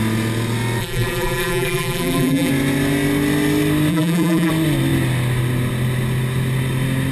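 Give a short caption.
Single-turbo BMW 335i straight-six, heard from inside the cabin, pulling at full throttle: the engine note climbs and drops back several times as it shifts up through the gears.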